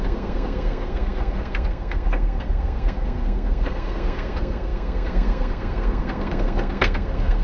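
Inside a ferry's cabin in fairly rough seas: the ship's engines rumble steadily, with scattered ticks and rattles of the cabin as the ship works, the sharpest about seven seconds in.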